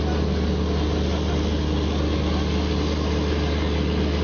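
Diesel train running at a station: a steady low engine drone under a continuous rumbling noise, unchanged throughout.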